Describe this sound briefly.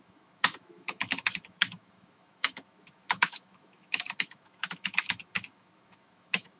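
Computer keyboard typing: irregular runs of sharp key clicks.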